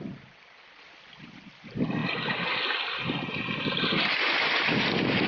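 Small sea waves washing in over shoreline rocks: after a brief lull, the rush of water swells from about one and a half seconds in and is loudest near the end.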